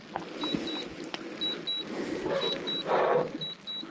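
Drone beeping as it lands by itself: pairs of short, high beeps about once a second. A couple of sharp clicks come near the start, and a brief scrape of a spatula in a frying pan about three seconds in.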